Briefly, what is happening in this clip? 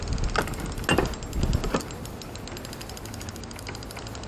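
Spinning reel being wound in short spells, with a hooked fish splashing at the surface beside a small boat.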